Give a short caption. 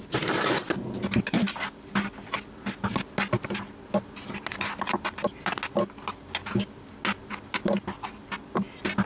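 Knife cutting through the crisp baked crust of a sesame-topped pastry in an aluminium tray: a run of small, irregular crackles and scrapes.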